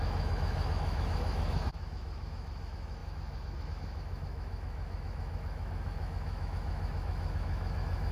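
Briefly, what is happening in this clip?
Steady low rumble heard aboard a moving small boat, from its motor and the rush of passage.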